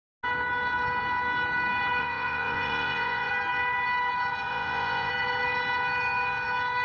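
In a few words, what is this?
train horn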